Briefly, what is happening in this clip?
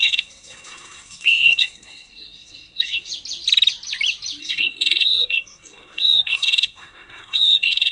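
Female prenjak (red-headed tailorbird) calling vigorously.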